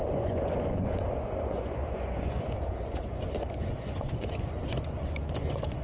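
Running footsteps through long grass and forest undergrowth picked up by a chest-mounted camera in its housing: a steady rustling rumble with many sharp clicks of twigs and brush underfoot. The rustling is heaviest at the start and eases off about half a second in.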